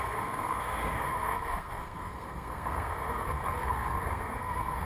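Steady rush of airflow over the camera's microphone as a paraglider flies.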